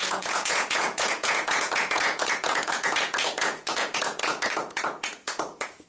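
A group of people clapping their hands together, dense overlapping claps that thin out and stop near the end.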